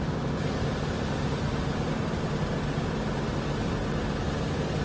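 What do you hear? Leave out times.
Jabiru 430 light aircraft's 2.2-litre four-cylinder Jabiru engine and propeller droning steadily in flight, heard inside the cabin.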